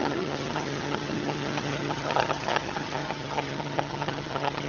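Motorbike engine running steadily along a rough dirt track, with frequent short knocks and rattles as the bike rides over the ruts.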